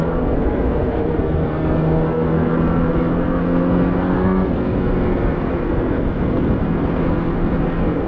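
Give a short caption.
Superbike engine running at road speed under a steady rush of wind noise, its engine note rising slowly and dropping back a few times.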